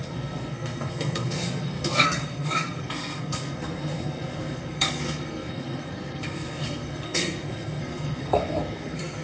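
A steel spatula scraping and clinking against a black kadai and a steel pot as spiced oil and masala are scraped out of the pan, in scattered short scrapes and knocks, with a steady low hum underneath.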